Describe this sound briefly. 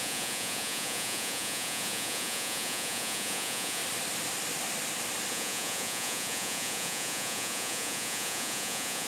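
Waterfall pouring into a rock pool: a steady, unbroken rush of falling water, with a thin, steady high-pitched whine above it.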